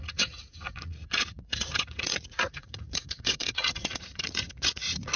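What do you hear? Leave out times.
Hand ratchet with a hex-bit socket clicking in quick, uneven runs as the engine guard's bolts are loosened, with light metallic ticks and jingles.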